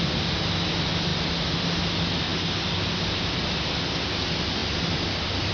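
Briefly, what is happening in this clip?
Steady, even hiss with a faint low hum underneath, from a running steel melting furnace and foundry machinery.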